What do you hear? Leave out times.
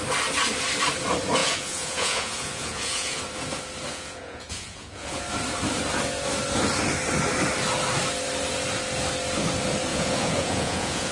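High-pressure jet cleaner spraying water in a steady hissing stream over a motorcycle, with a steady hum underneath.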